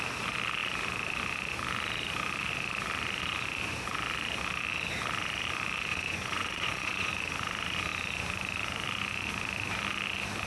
TaoMi, 埔里鎮 Nantou County - Frogs chirping
Frogs chirping
Zoom H2n MS+XY
Nantou County, Puli Township, 桃米巷52-12號, 26 March 2016